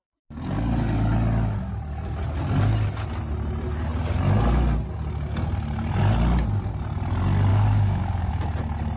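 A large vehicle engine, likely a pickup truck's, running loudly, its revs swelling and dropping every couple of seconds.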